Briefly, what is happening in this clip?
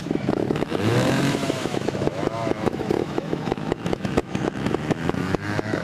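Two-stroke trials motorcycle engine popping at low revs and being blipped hard.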